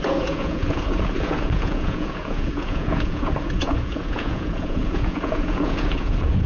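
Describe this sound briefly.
Bicycle ridden along a dirt forest trail: a low wind rumble on the microphone, with scattered clicks and rattles from the bike over bumps.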